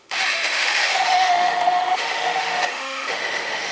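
Hand-held immersion blender running in a glass measuring jug, puréeing chunks of salmon, cherry tomatoes, garlic and basil. It starts a moment in with a steady motor whine, the note shifts lower about three seconds in, and it stops at the end.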